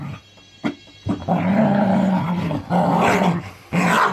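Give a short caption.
Two springer spaniels play-fighting.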